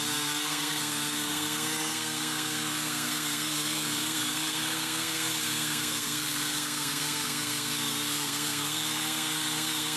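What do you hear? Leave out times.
Small 43cc petrol engines of two Ching Yee CY50 mini cultivators running steadily under load while their four-rotary tilling blades break up hard, unworked soil.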